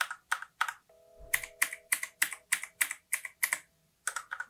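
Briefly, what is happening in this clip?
Typing on a Royal Kludge RK61 mechanical keyboard with red (linear) switches.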